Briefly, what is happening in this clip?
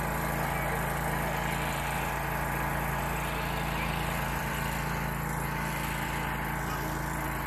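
Simplicity garden tractor's engine running steadily as the tractor drives across a lawn.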